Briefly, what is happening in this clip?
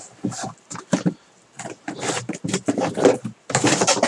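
Cardboard trading-card boxes being handled and set out by hand: irregular taps and knocks, with brief sliding scrapes of box against box.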